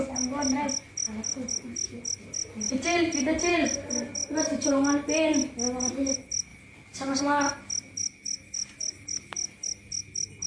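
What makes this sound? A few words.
cricket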